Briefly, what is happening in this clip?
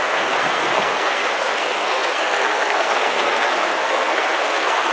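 Steady rush of a creek's current running over a riffle.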